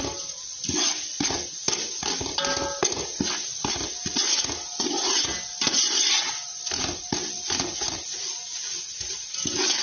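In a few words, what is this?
stirring pot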